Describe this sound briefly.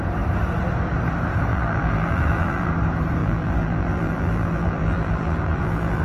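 A car's engine running at a steady pitch as it approaches, over road and traffic noise.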